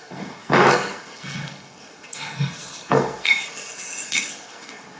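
Eating utensils knocking and clinking against dishes at a meal table: a handful of short, sharp clinks, the loudest about half a second in.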